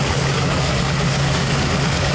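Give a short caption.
Ford 6.7L Power Stroke V8 turbo diesel idling steadily, heard from the open engine bay.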